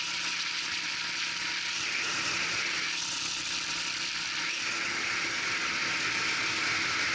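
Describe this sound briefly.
Racing kart engine running on track under a steady rush of wind noise on the onboard microphone. The engine pitch drifts up and down with speed, and the engine dips briefly a few times.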